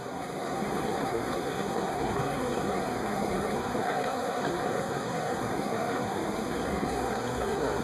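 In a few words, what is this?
mechanical hum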